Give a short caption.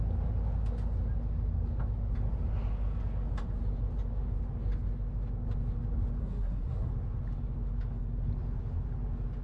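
Engine of an open-sided tour truck running steadily as it drives, heard from the bench seats in its open back, with a low hum and scattered light rattles and clicks.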